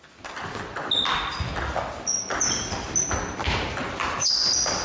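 Table tennis rally: the ball clicking back and forth off bats and table at about three hits a second, starting about half a second in. Several brief high squeaks of shoes on the hall floor run through it.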